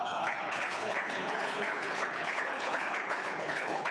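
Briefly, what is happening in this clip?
Two table tennis rallies.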